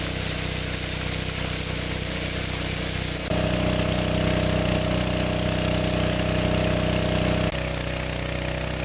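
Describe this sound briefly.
Small petrol-engined portable water pump running steadily at full speed, pumping water out of a pond.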